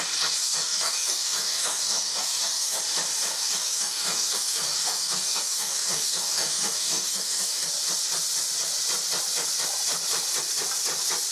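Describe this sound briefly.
GWR 57xx Class 0-6-0 pannier tank steam locomotive working a train, with loud steam hissing over a quick, even beat.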